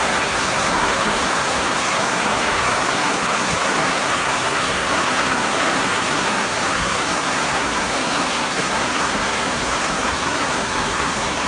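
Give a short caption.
Shallow creek water running over a rocky riffle: a steady, even rush of flowing water.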